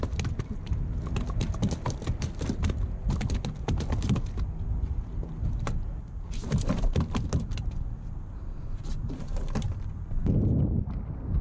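Clicking and rattling of a landing net and a fluke being handled on a wooden pier deck, over a steady low rumble of wind on the microphone.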